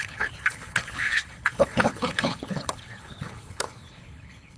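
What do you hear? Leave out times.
A dog panting while it mouths and shoves a hard hollow plastic, water-weighted tug ball, with many short clicks and knocks of teeth on the plastic.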